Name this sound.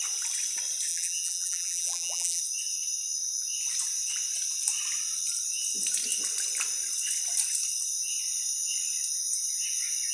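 water splashing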